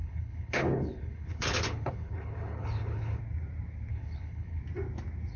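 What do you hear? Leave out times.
Metal trimmer parts being handled on a steel cart: a few scattered clunks and knocks as the string trimmer's shaft and gear head are pulled apart and set down.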